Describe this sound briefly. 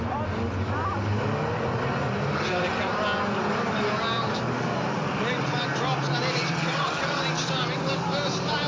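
Several banger-racing cars racing together, their engines revving hard and unevenly, with frequent bangs of cars hitting each other, and voices in the background.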